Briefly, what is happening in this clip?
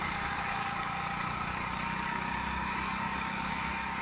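Go-kart engine running at speed, heard from the driver's seat, its pitch falling and rising with the throttle. A few short low thumps break in.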